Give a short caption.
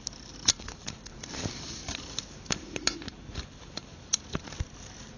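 Irregular small clicks and light taps, several close together at times, over low steady background noise.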